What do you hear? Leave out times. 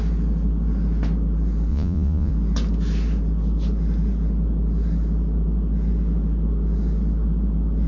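A steady low hum with a few scattered knocks.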